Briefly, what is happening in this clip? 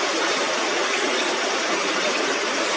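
Steady rushing of water pouring over a river weir, running at full flow after a typhoon.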